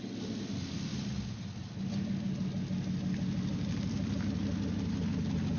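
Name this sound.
car engine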